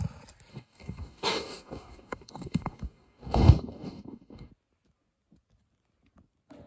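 Handling noise on the phone: rubbing and irregular knocks as the phone is picked up, turned and bumped, loudest about 1.5 and 3.5 seconds in, then almost quiet for the last couple of seconds.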